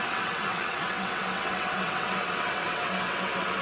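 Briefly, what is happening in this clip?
Five-gallon bottle rinsing, filling and capping machine running: a steady hum from its motors and pumps over a hiss of spraying water.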